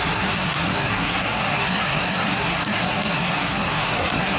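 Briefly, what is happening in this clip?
Vehicle engine idling, a steady low hum over an even noisy hiss.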